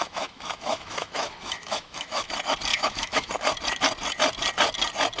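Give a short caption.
Sven Saw folding bow saw cutting through a downed Manitoba maple log, with a steady back-and-forth rasp of rapid, even strokes.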